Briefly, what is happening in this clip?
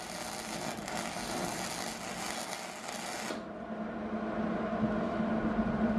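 Hobart Handler 140 MIG welder tack-welding steel guardrail posts to a truck-wheel rim.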